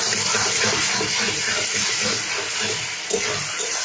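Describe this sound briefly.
Onions and ginger-garlic paste frying in hot oil in a karahi, sizzling steadily while a spatula stirs and scrapes, with a few knocks against the pan.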